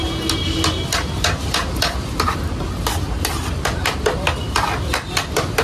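Steel spoon knocking and scraping against the metal bowl of pea curry as it is stirred: sharp, irregular clinks, a few a second, over a steady low hum.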